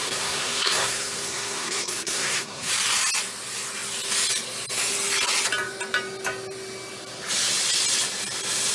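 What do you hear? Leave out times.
Small vacuum running, its nozzle worked over the coffee grinder's outer burr and burr housing to suck out loose grounds. A steady motor hum sits under a suction hiss that rises and falls as the nozzle meets and leaves the metal.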